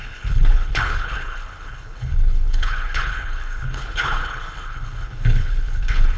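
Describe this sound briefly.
Squash rally.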